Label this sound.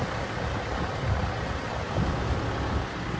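vehicle engine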